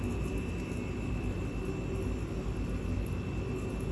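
Steady low background hum with a thin, constant high whine above it, like a running fan or appliance; no distinct sound of the bacon being wrapped stands out.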